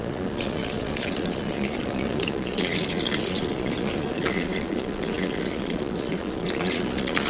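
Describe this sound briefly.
Chicken broth pouring from a carton into a pot of vegetables and water, a steady trickling splash, over a faint steady hum.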